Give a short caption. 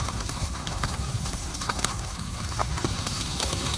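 Small open wood fire crackling, with irregular sharp pops over a steady low rumble.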